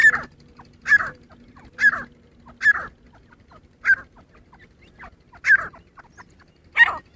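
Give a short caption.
Grey francolin calling.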